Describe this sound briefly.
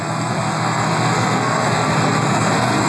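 Fire engine's diesel engine running steadily, a low hum under an even rush of noise.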